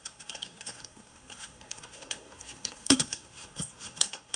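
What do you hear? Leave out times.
Irregular clicks and light knocks of hands and a tool working on a plastic joystick housing while its mounting screws are undone, a few sharper clicks standing out.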